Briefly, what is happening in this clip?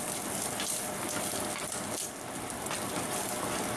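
Turkey bacon sizzling in a copper-coloured nonstick frying pan, with a plastic spatula scraping and tapping the pan as the pieces are stirred.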